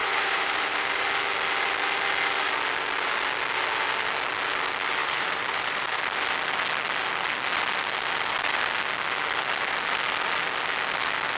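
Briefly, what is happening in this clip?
Electric motor and propeller of an FPV radio-controlled plane running steadily in cruise, heard from on board as a steady drone of several tones under an even hiss.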